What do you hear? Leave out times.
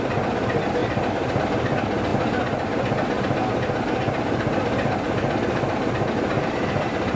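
BR Class 26 diesel locomotive D5310 idling steadily on its Sulzer six-cylinder engine.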